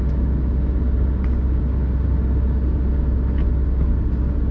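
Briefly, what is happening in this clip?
Hitachi excavator's diesel engine working under load, heard from inside the cab, as the machine pushes a large tree over.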